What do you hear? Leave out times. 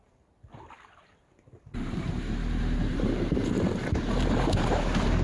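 A few scattered knocks and footsteps on the frozen track.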